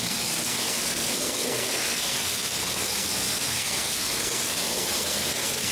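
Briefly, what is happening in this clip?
Water jet from a spray wand hitting a filthy, soaked rug and splashing over the wet wash floor.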